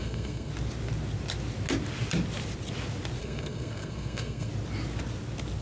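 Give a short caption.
Stiff chrome baseball cards being flipped off a hand-held stack and laid on piles.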